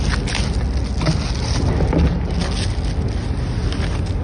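Bubble wrap and a cardboard box being handled as a wrapped phone screen is slid out, giving a few short crinkles and clicks, the loudest about two seconds in, over a steady low background hum.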